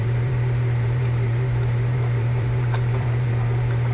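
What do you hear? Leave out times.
Steady low background hum throughout.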